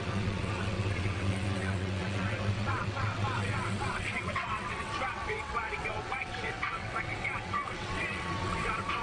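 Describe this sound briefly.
Engine of a ProCharger-supercharged 1967 Pontiac LeMans idling steadily.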